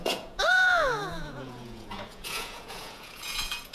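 A domestic cat gives one loud meow about half a second in, its pitch rising briefly and then sliding down. Two short scratchy rattles follow later.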